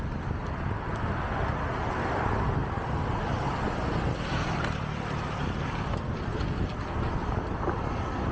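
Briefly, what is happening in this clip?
City street traffic heard from a moving bicycle: a steady low rumble of passing vehicles and road noise.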